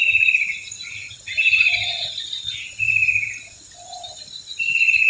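Four harsh, rapidly pulsed calls of a white-breasted waterhen, each just under a second long, over a steady high drone of insects.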